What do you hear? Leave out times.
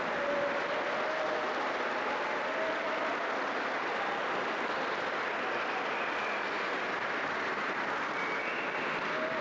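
A long, steady round of audience applause: many people clapping together.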